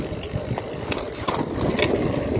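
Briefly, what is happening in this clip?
Mountain bike rolling fast over a bumpy dirt trail.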